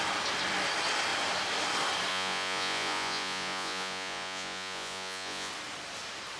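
Outdoor ambience: a steady hiss of distant road traffic that slowly grows quieter.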